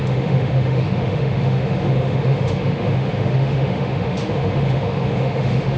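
Steady low machine hum with an even hiss underneath, and a few faint ticks.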